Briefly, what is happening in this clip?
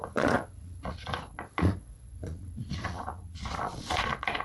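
Cubes of raw butternut squash being scraped across a wooden cutting board and dropped by hand into a plastic tub.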